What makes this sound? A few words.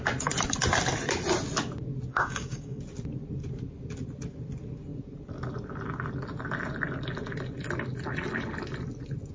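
water pouring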